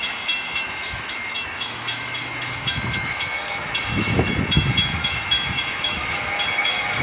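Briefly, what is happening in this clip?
Railroad grade-crossing bells ringing in a fast, even rhythm.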